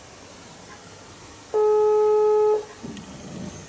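Telephone ringback tone through a mobile phone's speaker: one steady beep about a second long, the call ringing at the other end and not yet answered.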